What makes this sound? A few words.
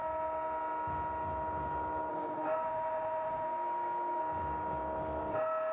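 chord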